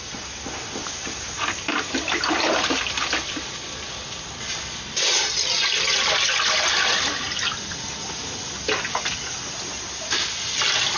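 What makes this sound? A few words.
boiling water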